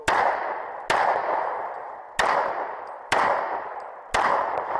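Semi-automatic pistol firing six shots about a second apart, the last two closer together, each with an echo that dies away before the next.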